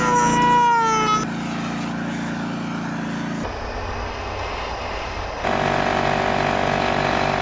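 Corded handheld power carving tools running on wood, heard as a string of short clips that cut abruptly from one to the next every two seconds or so. The first tool's pitch falls as it winds down.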